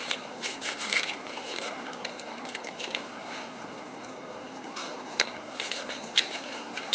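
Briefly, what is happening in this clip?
A cloth rubbing over small plastic toy parts, with scattered rustles and light plastic clicks and taps as they are handled and turned.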